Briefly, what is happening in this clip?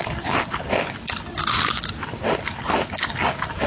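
Close-up eating sounds: crisp bites into a water guava (jambu air).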